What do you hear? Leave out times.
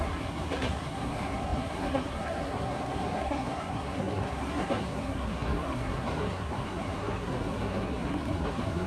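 Hankyu 8000 series electric train running, heard from inside the car just behind the cab.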